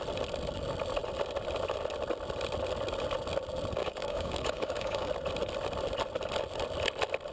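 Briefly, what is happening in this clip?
Steady wind rushing over a bike-mounted camera while riding, with constant rattling and small knocks from the rough track surface.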